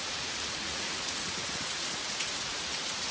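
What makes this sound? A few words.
rain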